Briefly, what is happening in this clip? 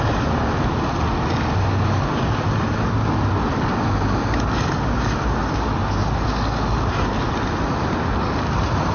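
Steady rumble of wind and tyre noise from a Groove e-Ride e-bike rolling along a paved path at about 10-15 mph, with a few light knocks from bumps.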